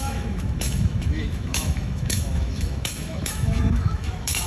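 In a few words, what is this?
shuttlecock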